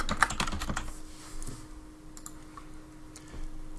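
Typing on a computer keyboard: a quick run of keystrokes in the first second and a half, then a few separate clicks.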